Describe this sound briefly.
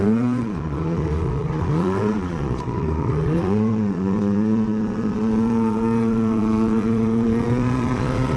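Ski-Doo 800 snowmobile's two-stroke twin engine running hard under throttle.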